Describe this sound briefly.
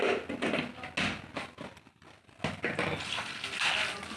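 Hand squishing and kneading chicken pieces in a wet, oily spice marinade in a stainless steel bowl: irregular wet squelching.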